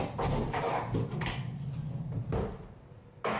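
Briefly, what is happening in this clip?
Scattered knocks, bumps and rustling from moving about a house and handling a door, over a faint low steady hum.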